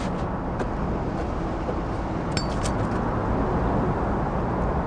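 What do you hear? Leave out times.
Steady outdoor urban background rumble, with a few sharp clicks.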